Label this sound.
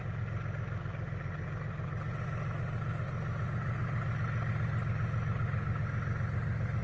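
diesel locomotive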